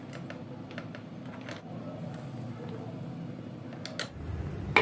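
A steel spoon clicking and scraping against the cavities of an appam pan as the appams are turned over. The clicks are light and irregular, a few a second, with one louder knock near the end.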